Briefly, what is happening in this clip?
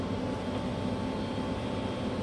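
Volvo excavator's diesel engine running steadily, with scattered knocks and clatter of stones dropping from the bucket into wire gabion baskets.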